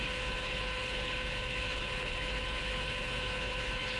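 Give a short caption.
Steady electrical hum made of several constant tones over an even hiss.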